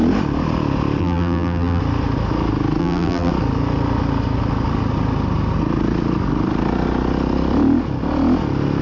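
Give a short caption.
Dirt bike engine running as the bike is ridden off-road, the revs rising and falling with the throttle.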